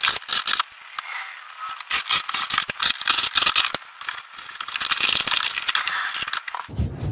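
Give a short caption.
A knife blade sawing and scraping through corrugated cardboard in runs of rapid short strokes, with brief pauses between runs.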